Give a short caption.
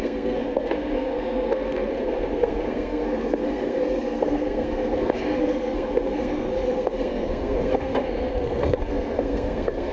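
Bicycle rolling along a paved road: a steady, muffled whir with a faint tone that climbs slowly in pitch.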